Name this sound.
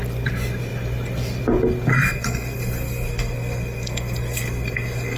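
cutlery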